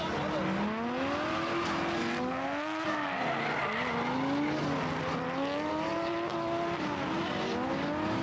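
Two drift cars sliding in tandem, their engines revving up and down about once a second as the drivers hold the slides, over a steady screech of smoking rear tyres.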